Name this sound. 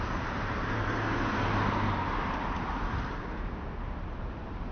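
traffic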